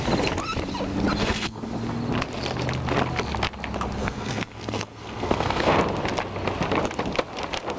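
Hoop house's white plastic cover sheeting rustling and crinkling as it is handled and rolled back.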